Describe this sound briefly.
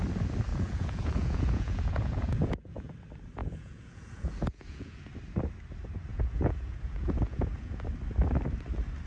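Wind buffeting the microphone of a car driving through a rainstorm, with the hiss of tyres on the wet road.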